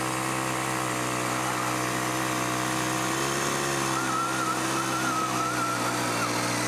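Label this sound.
model engine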